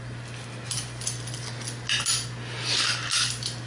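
Stainless steel hard lines clinking and tapping against each other and a metal plate as they are handled: a few short, light metallic clicks, most of them in the second half.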